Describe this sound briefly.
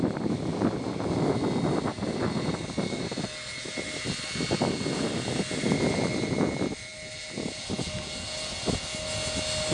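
Radio-controlled scale CV-22 Osprey tiltrotor model in flight, its twin rotors buzzing under a steady rushing noise.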